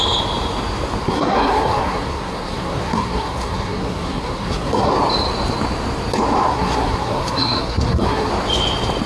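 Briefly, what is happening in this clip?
Tennis rally.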